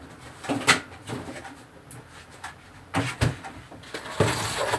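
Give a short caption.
Scattered light knocks and clicks of kitchen handling as someone fetches a carton of eggs.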